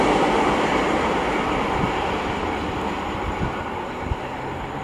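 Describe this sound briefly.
Mainline diesel locomotive running light engine past.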